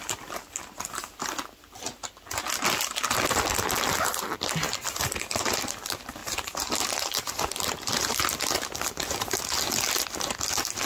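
Plastic mailing bag crinkling and crackling irregularly as it is pulled and torn open by hand, busier from about three seconds in.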